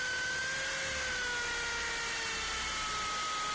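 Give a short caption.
Electric motor and rotor whine of an MJX F45 RC helicopter in flight, heard close up through its on-board camera. It is a high, steady whine whose pitch rises and falls as the motor speeds up and slows.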